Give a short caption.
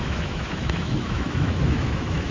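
Heavy rain falling as a steady hiss.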